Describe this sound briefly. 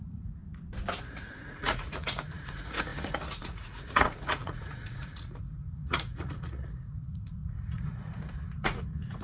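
Hiker's footsteps on a rocky trail, with stones clicking and clinking underfoot at an uneven pace, over a steady low rumble.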